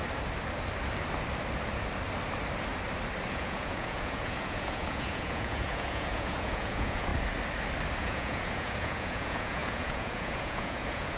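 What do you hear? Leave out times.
Creek in flood after heavy rain.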